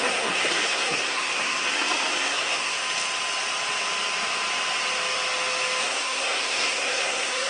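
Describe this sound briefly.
2B 18-litre wet and dry shop vacuum running in dry mode, its motor giving a steady whine along with the rush of air, as the nozzle on its wand sucks up sawdust.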